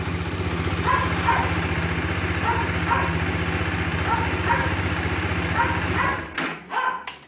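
Bajaj Dominar 400's single-cylinder engine idling steadily, running now that a loose battery terminal that was sparking has been tightened. The engine cuts off about six seconds in, followed by a few clicks.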